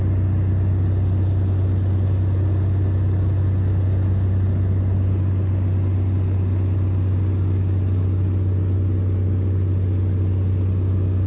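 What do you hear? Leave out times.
Light airplane's engine and propeller running steadily in flight, heard from inside the cabin: a loud, even low hum that holds its pitch.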